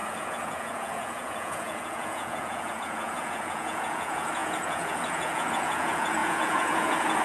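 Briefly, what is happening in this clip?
Rice combine harvester running while it cuts and threshes standing rice.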